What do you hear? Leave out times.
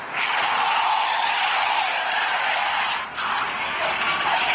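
Car tyres screeching in long continuous skids as a car drifts sideways at speed.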